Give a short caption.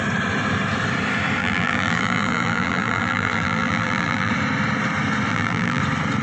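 Maxxi Bimo 110 Plus rice combine harvester running steadily as it cuts and threshes standing rice, a constant engine and machinery drone.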